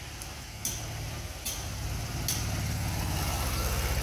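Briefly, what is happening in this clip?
A motor vehicle's engine running.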